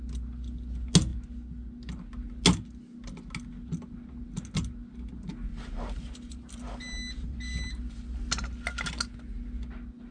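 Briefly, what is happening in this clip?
Screwdriver turning and scraping on the terminal screws of a 20 amp electrical receptacle held in hand, tightening them down on the wires.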